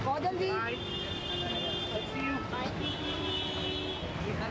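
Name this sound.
car horn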